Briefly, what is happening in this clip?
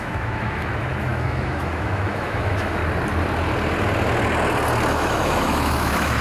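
A road vehicle passing by.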